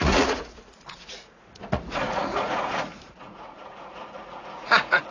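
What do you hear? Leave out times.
A car door being worked open and shut.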